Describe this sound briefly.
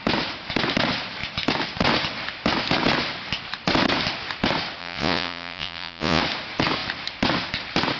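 Fireworks display.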